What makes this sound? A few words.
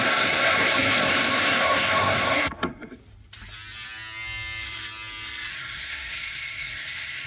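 hair dryer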